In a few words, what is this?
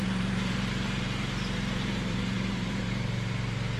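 lawn tractor engine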